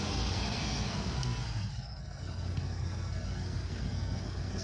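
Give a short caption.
The 1938 Graham's supercharged straight-six running steadily as the car drives along, heard from inside the cabin with road noise.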